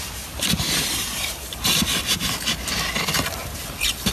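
A short-handled digging spade striking and scraping into dry, stony soil, in irregular strokes with one sharp strike about a second in.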